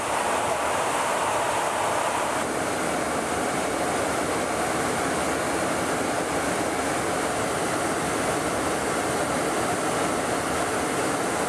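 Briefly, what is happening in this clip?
F-15E Strike Eagle's jet engines running at high power as it takes off, swelling and crackling.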